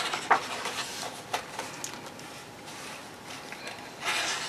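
A paper page of a softcover colouring book being turned, with a short papery swish at the start and a few light taps of paper settling. Near the end there is a longer soft rustle of paper as the page is handled.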